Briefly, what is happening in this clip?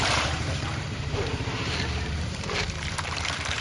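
Many fish splashing and thrashing at the water's surface in a feeding frenzy over thrown pellets, a dense, continuous churning splash, with a steady low rumble underneath.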